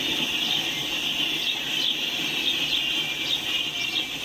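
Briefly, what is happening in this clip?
Freight cars of an intermodal train rolling past, with a steady high-pitched wheel squeal over the rumble of the wheels on the rails.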